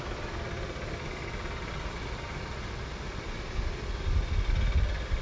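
Honeybees buzzing steadily around an open hive as a frame of bees is lifted out, over a low rumble that swells about three and a half seconds in.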